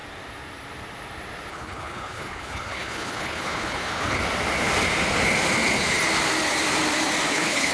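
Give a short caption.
JR East E531 series electric commuter train passing at speed, its wheels running on the rails with a high whine over the noise.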